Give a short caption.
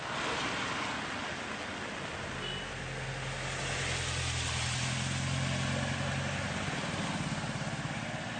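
Road traffic driving through standing rainwater: tyres hissing and splashing through the water, with the low engine hum of a passing vehicle.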